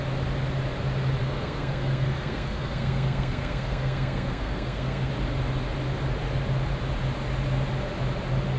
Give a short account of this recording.
noise of servers and aircons in data center. international exchange point for internet traffic.